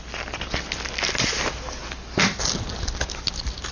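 Plastic outer sleeve of a vinyl LP crinkling and rustling as the record is handled, with scattered small clicks, a sharp click about one and a half seconds in and a louder knock about two and a half seconds in.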